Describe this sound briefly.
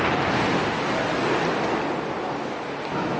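Sea waves surging against rocks at the mouth of a sea cave, heard from inside the cave.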